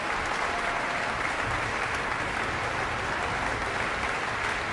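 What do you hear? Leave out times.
A large concert-hall audience applauding, steady and sustained with no break.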